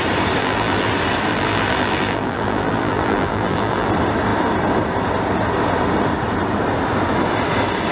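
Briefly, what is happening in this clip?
Long freight train of covered goods wagons rolling past close by: loud, steady rumble and clatter of wagon wheels on the rails. A faint steady high tone rides over it.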